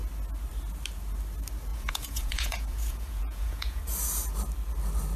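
A wrapped candy stick handled in the fingers: a few sharp clicks and crinkles of the packaging, loudest in a quick cluster about two seconds in, then a brief rustle as it is turned over.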